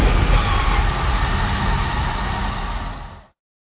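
An SUV's engine running loudly with a heavy low rumble, fading out to silence about three and a half seconds in.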